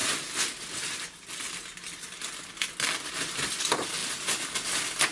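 Packaging being opened on a delivery of paper shop towels: continuous crinkling and rustling with a few sharp crackles.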